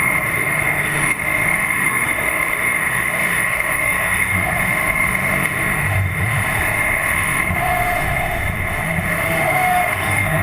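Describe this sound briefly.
Audi 4000 quattro race car's engine heard from inside the cabin under hard track driving, the revs repeatedly rising and dropping through gear changes and corners, over steady road and wind noise. The engine was down on power, which the owner puts down to two broken pistons.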